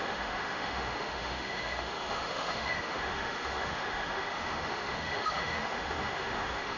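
Bodum Bistro electric burr grinder running steadily, grinding a single dose of coffee beans that were misted with water to cut static and retention, its motor holding a steady whine.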